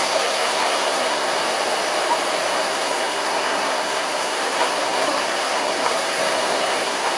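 Steady outdoor background noise with faint, short rising chirps about once a second.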